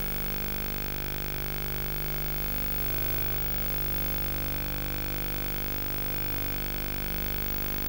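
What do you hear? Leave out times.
Steady electrical hum and static from a soundless tape transfer, with no programme audio.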